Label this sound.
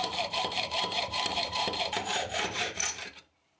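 hacksaw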